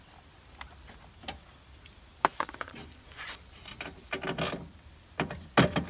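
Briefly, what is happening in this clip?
Hand tools and metal parts clinking and knocking against the steel inner frame of a car door.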